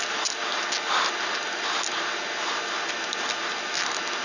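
Light handling noise of small plastic parts: a few scattered clicks and rustles as cable ties are fitted around a resistor on a chopstick, over a steady hiss.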